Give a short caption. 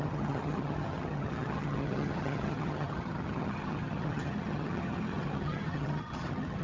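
Yamaha XSR700's 689 cc parallel-twin engine idling steadily, heard close to the exhaust.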